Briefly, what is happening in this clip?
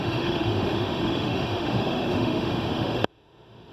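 CSX freight train of tank cars rolling past in heavy rain: a steady, even rush of wheels on rail mixed with rain.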